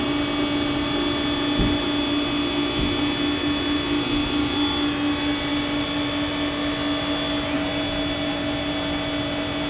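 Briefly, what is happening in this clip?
Steady mechanical drone from a running machine, with a constant low hum and a fainter high tone that hold the same pitch throughout.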